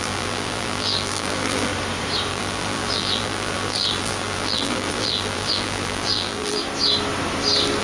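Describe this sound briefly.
A small bird chirping over and over.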